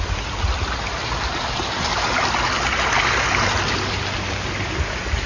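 Steady rush of running water, as from a stream or waterfall, swelling a little in the middle, with a low rumble underneath.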